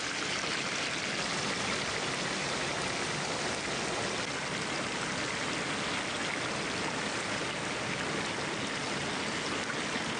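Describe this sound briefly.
Shallow forest stream flowing over rocks.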